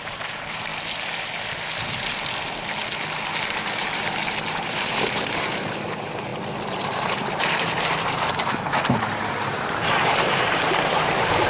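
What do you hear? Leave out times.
Mercedes-Benz GLK 220 CDI 4MATIC's four-cylinder diesel working off-road, with its tyres churning and splashing through mud and water.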